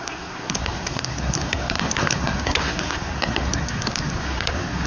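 Campfire embers crackling with sharp, irregular pops and ticks, over a low rumble that starts about a second in.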